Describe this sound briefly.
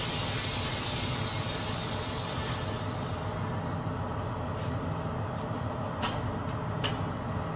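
Train locomotive's engine running steadily, heard from inside the cab.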